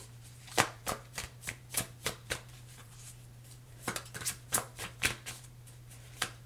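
A tarot deck being shuffled by hand: quick runs of soft card slaps and flicks, in bursts with short pauses between.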